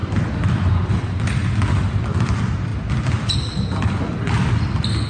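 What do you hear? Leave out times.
Basketballs bouncing on a hardwood gym floor: irregular dribbles from more than one player, over a steady low rumble.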